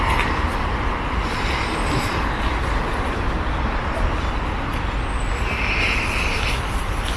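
Steady outdoor background rumble, strongest in the low end, with a brief faint higher sound about six seconds in.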